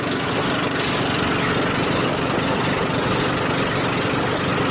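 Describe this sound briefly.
Engine of a Philippine outrigger boat (bangka) running steadily under way, loud and unchanging.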